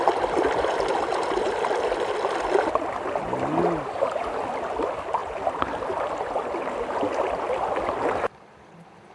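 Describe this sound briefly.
Shallow river water running close by, a steady rushing noise around hands releasing a fish.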